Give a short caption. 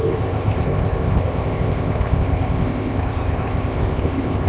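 JR 201-series electric train motor car pulling away from a station: a steady low running hum, with a faint whine from the traction motors and thyristor chopper control rising slowly in pitch as the train gathers speed.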